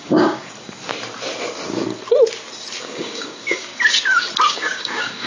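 Newborn corgi puppies squeaking and whimpering in short, high calls, several in quick succession about three and a half to four and a half seconds in. A sharp thump comes near the start.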